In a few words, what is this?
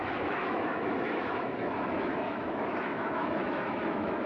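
jet aircraft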